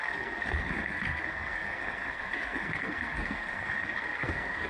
Ústí nad Labem, Česká republika - Pod vodou Milady
Hydrofon ze břehu zatopeného hnědouhelného lomu Chabařovice, dnes jezero Milada
Ústí nad Labem-město, Czech Republic, 10 August 2016